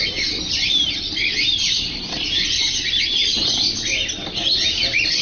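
Many caged show birds, finches, canaries and parakeets, chirping at once: a dense chorus of short, high, overlapping calls.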